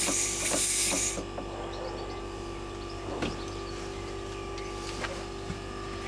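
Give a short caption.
Brass overhead-crank model steam engine running on compressed air.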